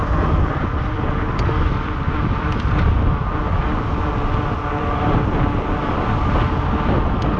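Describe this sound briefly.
Wind rushing over a bicycle-mounted action camera's microphone while riding, with a steady hum underneath.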